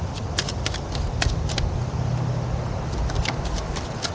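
Tarot cards being shuffled by hand: a run of quick, light card clicks at irregular intervals, over a steady low rumble.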